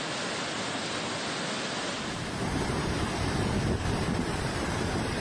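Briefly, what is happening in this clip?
A river in flood, its muddy water rushing in a steady, noisy torrent.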